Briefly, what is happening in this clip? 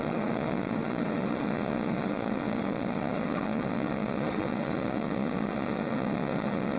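Tractor engine running steadily, driving the hydraulics of a KESLA 203 T timber loader crane as it slews and folds in, with three brief sharp knocks from the crane along the way.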